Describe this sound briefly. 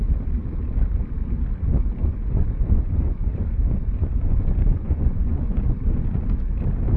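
Wind buffeting the microphone over a steady low road rumble as wheels roll along asphalt at race speed.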